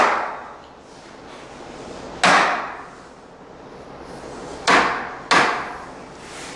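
Club hammer striking the plastic five-star base of an office chair four times, the last two in quick succession. Each blow is a sharp knock that dies away over about half a second. The blows are knocking the press-fitted seat column loose from the base.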